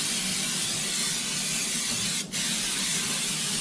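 Aerosol cooking-oil spray hissing steadily onto the hot grids of a waffle iron, in two long sprays with a brief break about two and a half seconds in.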